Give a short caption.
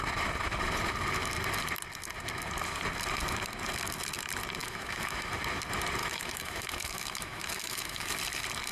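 Storm noise heard from behind a tanker's bridge window in heavy seas: a steady rushing of wind and sea with many sharp ticks and knocks as spray and rain strike the glass, swelling and easing as the ship pitches.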